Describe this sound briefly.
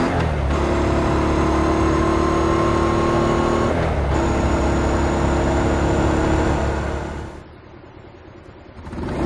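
Honda ST1300 Pan European's V4 engine heard from a microphone under the seat, pulling hard as the motorcycle accelerates up through the gears.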